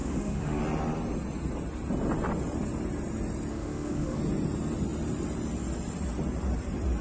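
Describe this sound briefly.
A moving vehicle's steady low rumble of engine and road noise, with wind hiss on the microphone.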